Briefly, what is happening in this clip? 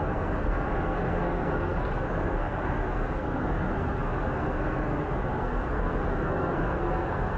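A car driving, heard from inside the cabin: steady road and engine noise.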